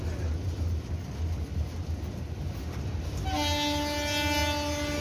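Electric locomotive running light, heard from inside its cab: a steady low running rumble, then about three and a half seconds in the locomotive's horn sounds one long, steady blast.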